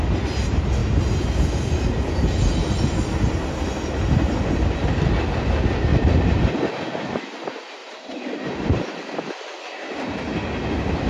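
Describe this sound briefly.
Union Pacific freight train rolling past, a steady rumble of wheels on rail with faint, high-pitched wheel squeals.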